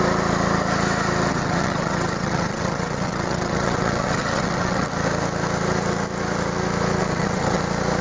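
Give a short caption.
The Clinton single-cylinder engine of a 1952 AirCaps Sit'n Cut riding lawnmower running steadily with its throttle open while mowing grass.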